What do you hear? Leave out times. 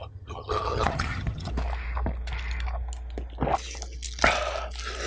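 Crispy, sauce-coated fried chicken being torn apart by hand.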